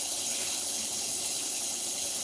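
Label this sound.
lathe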